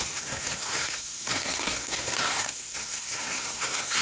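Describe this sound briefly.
Aluminium foil crinkling and crackling as a crumpled foil packet is peeled open by hand, irregular throughout with a few sharper crackles.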